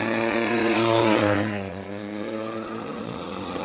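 Drift car engine at high revs. Its pitch falls about one and a half seconds in, and then it runs lower and quieter.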